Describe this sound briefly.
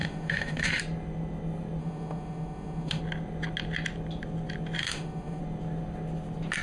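Replica rifle cartridges clicking and clinking as they are dropped one at a time into the slotted tubular magazine of a zinc-alloy Denix replica Volcanic repeating pistol: about seven short clusters of sharp metallic clicks, over a steady low hum.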